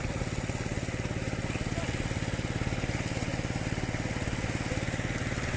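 A small engine running steadily with a rapid, even putter.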